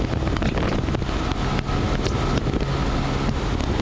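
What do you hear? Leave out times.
Motorcycle engine running steadily on the move under a constant rush of road noise.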